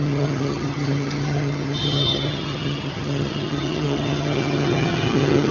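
Street traffic: a steady rumble of passing road vehicles, with a brief high tone about one and a half seconds in.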